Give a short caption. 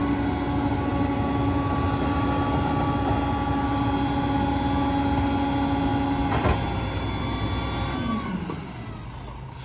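Mack RD garbage truck's diesel engine running.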